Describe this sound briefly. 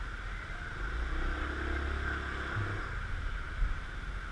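Open-air ambience: a steady hiss.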